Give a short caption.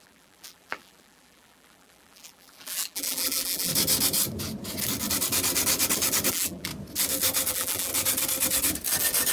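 Sandpaper rubbed by hand over the ribbed brass body of an antique blowtorch burner. A few faint handling knocks come first.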